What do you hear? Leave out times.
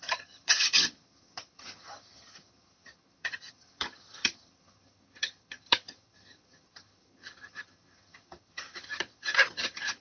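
A knife blade scraping and shaving along strips of bamboo in runs of short strokes, with pauses between the runs.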